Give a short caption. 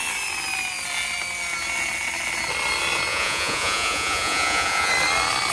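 Cordless circular saw running as it cuts through fabric-faced rigid fiberglass insulation board, with a steady motor whine whose pitch sags and recovers as the blade works through the material. The fabric's fibres catch in the blade and jam up the saw.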